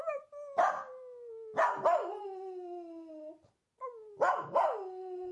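Poodle howling: two long howls, each sliding slowly down in pitch and broken by a few sharp yips, with a short break about two-thirds of the way through.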